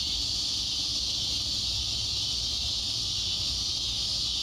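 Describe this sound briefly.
A chorus of cicadas in the trees.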